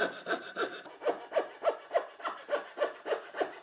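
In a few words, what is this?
hand saw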